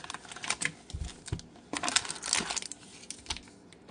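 Trading cards and their packaging being handled: irregular crinkling and light taps.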